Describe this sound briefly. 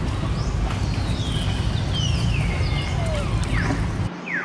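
High-pitched animal calls repeated over steady outdoor background noise, many of them sliding sharply downward in pitch.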